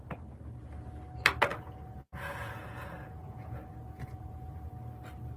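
Handling noise as a phone camera is moved and turned around: two sharp knocks about one and a half seconds in, then a brief rustle, over a low steady room hum. The sound drops out for an instant just before the rustle.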